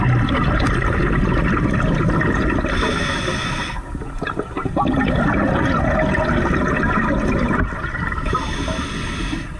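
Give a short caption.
Scuba diver breathing through a regulator underwater.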